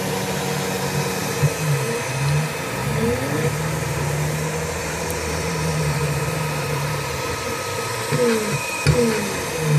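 FLSun V400 delta 3D printer starting a print: its fans hum steadily while the stepper motors whine in rising and falling pitch as the printhead moves, twice. There is a sharp click near the end.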